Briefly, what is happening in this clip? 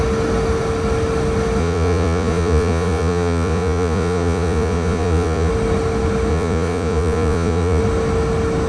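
A steady hum held at one pitch over a faint, even hiss, the background noise of electrical bench equipment.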